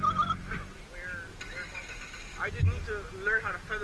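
Voices shouting at a distance, with a motor running that stops within the first half second and a single thump about three seconds in.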